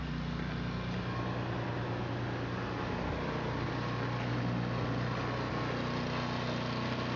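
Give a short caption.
A small engine running steadily.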